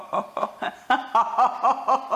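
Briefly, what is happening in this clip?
Amazon parrot letting out fast runs of short, laugh-like ha-ha calls.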